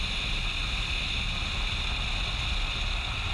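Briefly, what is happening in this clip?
Steady rush of wind over a helmet-mounted camera on a motorcycle riding at road speed. The motorcycle engine's note rises and falls faintly and slowly underneath.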